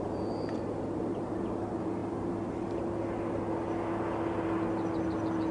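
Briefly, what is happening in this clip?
Distant jet engines of a taxiing Embraer E-Jet regional airliner: a steady hum with a held drone, while small birds chirp briefly a few times.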